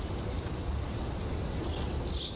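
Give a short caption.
Birds chirping and calling in many short, high notes over a steady low rumble.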